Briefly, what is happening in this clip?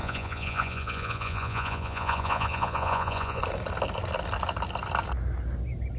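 Hot water poured from a camp-stove pot into a pour-over coffee filter on a steel mug, splashing and trickling onto the grounds.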